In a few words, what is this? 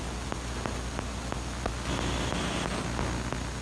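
electrical hum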